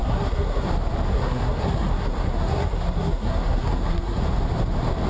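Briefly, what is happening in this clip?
Loud, steady rush of wind and road noise from a vehicle driving at speed, with wind buffeting the microphone.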